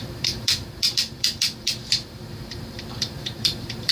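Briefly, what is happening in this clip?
Fidget Cube being fiddled with in the hand.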